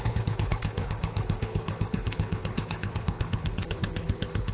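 Royal Enfield motorcycle's single-cylinder engine running at low revs, an even, rapid beat of firing pulses that stays steady throughout.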